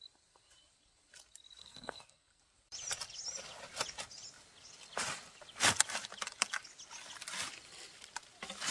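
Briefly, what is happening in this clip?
Footsteps and rustling in dry leaves and undergrowth.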